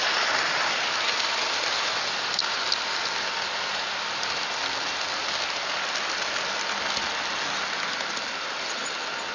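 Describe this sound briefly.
HO-scale model train running along Märklin track, a steady rolling hiss and whir.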